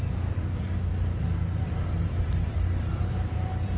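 A steady low rumble of background noise, with a faint click about two and a half seconds in.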